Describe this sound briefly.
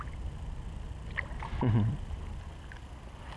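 Water sloshing against a hand as a fish is held in the water from a kayak for release.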